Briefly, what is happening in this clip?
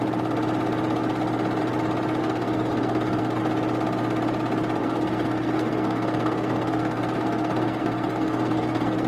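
8mm film projector running steadily: a constant mechanical whir and hum that holds one pitch throughout.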